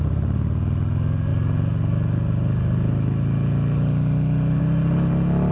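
Buell XB12SS Lightning Long's V-twin engine pulling hard under acceleration, its pitch climbing steadily, then falling back sharply at the very end.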